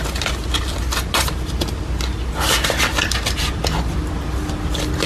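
Rustling of paper banknotes and a soft plastic zipper pouch as cash is slid into a binder's clear pouch and the pouch is closed, with scattered light clicks and a sharper click near the end.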